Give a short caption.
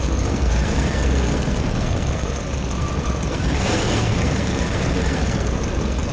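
A small electric motor whining.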